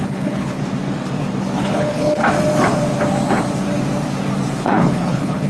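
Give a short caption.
Link-Belt 250 X3 hydraulic excavator working.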